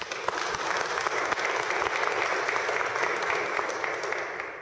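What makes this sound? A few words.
applause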